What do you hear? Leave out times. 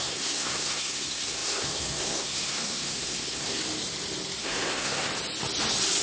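Water jet from a hand-held hose spray nozzle hitting a car's bodywork, wheel and the concrete floor.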